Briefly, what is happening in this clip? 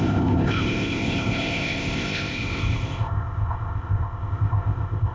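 Loaded grain hopper wagons of a freight train rolling past with a steady rumble and clatter of wheels on rail.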